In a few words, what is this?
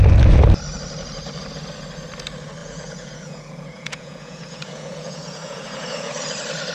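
RC car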